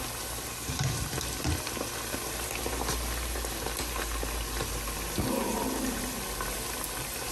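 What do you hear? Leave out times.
Chicken frying in hot oil: a steady sizzle with scattered sharp pops.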